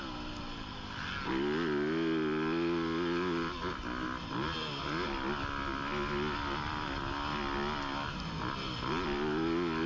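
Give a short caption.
2021 Yamaha YZ250F's four-stroke single-cylinder engine being ridden hard, its pitch climbing and dropping over and over as the throttle is opened and closed through the gears.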